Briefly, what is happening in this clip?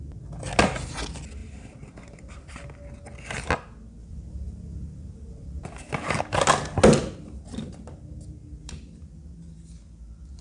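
Hands handling small plastic fans and a paperboard box: scattered clicks, knocks and scrapes, with a few longer rustling slides as the box is slid open and the fan taken out.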